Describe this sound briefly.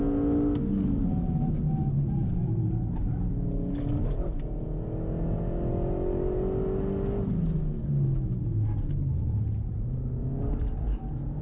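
Renault Mégane 4 RS Trophy's turbocharged four-cylinder engine heard from inside the cabin, driven hard on track. The revs climb under acceleration and fall away several times over as the driver shifts or lifts.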